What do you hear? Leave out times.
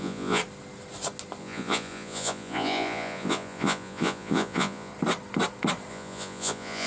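Edge of a piece of plastic credit card scraping short strokes across damp watercolour paper, lifting paint out to flick in fur texture.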